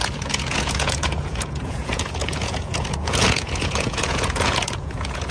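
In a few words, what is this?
plastic bag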